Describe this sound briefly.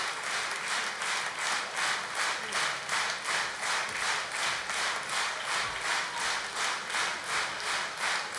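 Large concert audience applauding.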